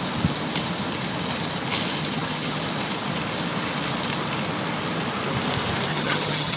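Sausages and chicken skewers sizzling over the charcoal of a small round barbecue grill: a steady hiss with faint crackles, and one short, louder crackle about two seconds in.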